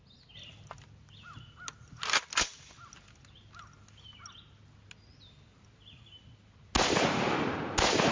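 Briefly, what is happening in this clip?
AR-180 rifle firing.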